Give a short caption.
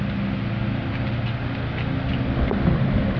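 Steady low machine hum over a soft hiss.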